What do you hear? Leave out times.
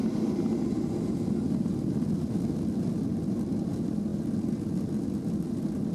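Jet airliner's engines at takeoff power, a steady loud roar with a deep rumble heard inside the cabin, as the plane accelerates down the runway on its takeoff roll.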